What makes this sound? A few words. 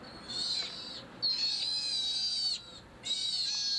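sea otter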